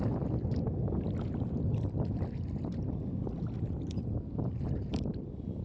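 Wind rumbling on the microphone as the kayak moves, with scattered splashes and drips of water from the paddle strokes.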